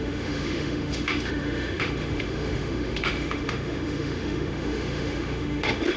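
Scattered light clicks and taps of kitchen utensils and containers against a cooking pot over a steady low hum, with a louder pair of knocks near the end.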